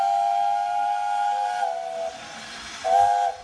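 Steam whistle sounding a chord of several steady notes over a hiss of steam: one long blast of about two and a half seconds, then a short blast near the end.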